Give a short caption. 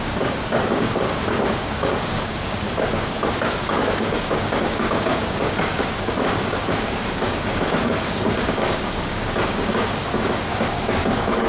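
Light rain, fairly faint.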